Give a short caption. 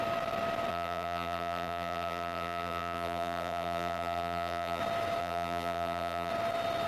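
Bell UH-1Y Venom helicopter running: a steady rushing noise with a constant high whine.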